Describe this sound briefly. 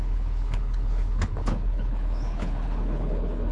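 Peterbilt concrete mixer truck's diesel engine running steadily.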